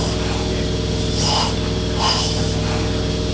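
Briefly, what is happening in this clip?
1870s single-cylinder stationary steam engine running slowly.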